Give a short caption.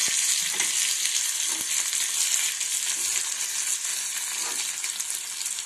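Curry leaves, garlic, spring onions and spices frying in hot oil in a small pan for a tempering: a steady sizzle with a few sharp clicks.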